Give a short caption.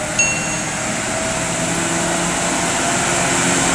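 Diesel coach buses driving past. The first coach's engine rumbles low.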